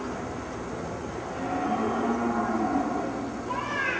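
Cattle bawling: a low call about two seconds in, then a higher, arching call near the end, over steady background noise.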